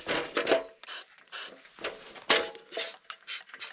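Footsteps on a gravel walking track strewn with dry leaves: a run of short, irregular scraping crunches.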